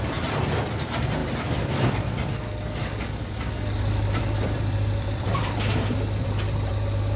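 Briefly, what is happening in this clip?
Diesel engine of a tractor or backhoe loader idling steadily.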